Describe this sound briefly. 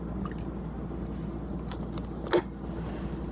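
Man drinking mixed orange soda from a plastic bottle: mostly quiet sipping.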